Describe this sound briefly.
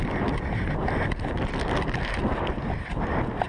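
Wind and handling noise on a body-worn GoPro microphone during a run across grass. Frequent short crackles and knocks come from the plastic map bag being handled and from the camera jostling.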